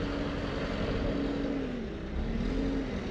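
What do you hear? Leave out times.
Backhoe loader's diesel engine running and being revved up and down as the machine works and drives, its pitch rising and falling again and again over a deep rumble.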